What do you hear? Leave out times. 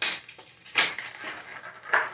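A printed paper label being pulled, torn and crumpled off a new fishing rod.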